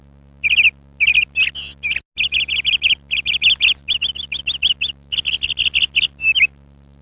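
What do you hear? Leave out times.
Ducklings peeping: rapid runs of high-pitched peeps with single falling peeps between them, going on without a break.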